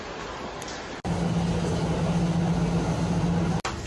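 Background noise of a subway station, then, after an abrupt cut about a second in, a louder steady low mechanical hum with a constant drone that stops just as suddenly shortly before the end.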